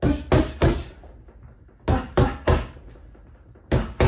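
Punches landing on a Quiet Punch doorway-mounted punching bag: two quick one-two-three combinations (jab, cross, lead hook), each three thuds about a third of a second apart. The first comes just after the start and the second about two seconds in, with a further strike at the very end.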